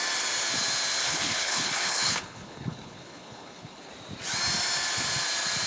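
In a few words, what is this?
drill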